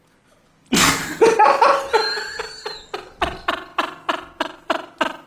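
Hearty laughter that bursts out suddenly about half a second in, then runs on as a string of short ha-ha pulses, about three a second, growing fainter toward the end.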